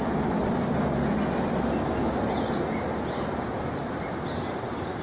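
An 1894 Hunslet 0-4-0 saddle tank steam locomotive working along the line, its exhaust a steady noise that slowly fades as it draws away. A few faint bird chirps come in the middle.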